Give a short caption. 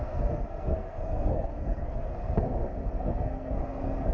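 Wind rushing and buffeting over a microphone on a motorcycle that is riding strapped to the deck of a moving flatbed tow truck, over the truck's steady engine and road noise.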